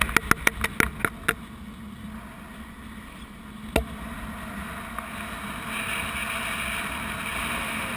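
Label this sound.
clicks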